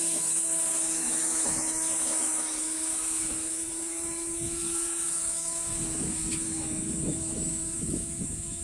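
Homemade grass-cutting machine's motor running steadily with a high, even whine. Irregular low knocks and rumbling join it about halfway through.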